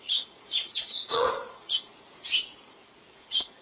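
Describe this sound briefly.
House finch chirping: many short, high chirps in quick runs.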